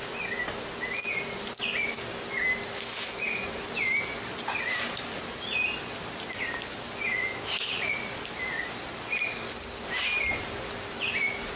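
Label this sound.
animal chirps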